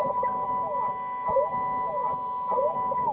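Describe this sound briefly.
Tormach PCNC 440 CNC mill cutting with a quarter-inch chamfer mill under flood coolant.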